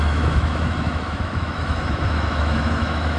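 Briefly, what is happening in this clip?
Diesel engine of a motor grader running steadily under load as it pushes crushed gravel with its blade, with a deep steady hum.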